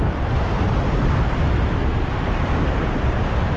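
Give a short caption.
Steady rush of fast river rapids around an inflatable raft, with wind buffeting the microphone.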